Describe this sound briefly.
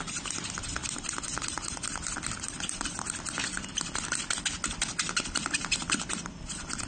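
Metal spoon beating instant coffee, sugar and a little water into a thick, frothy paste in a cup: fast, continuous scraping and tapping of the spoon against the cup.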